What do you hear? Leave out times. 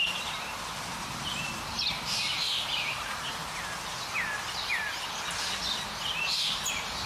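Parrots calling in the trees: many short, shrill calls in quick succession.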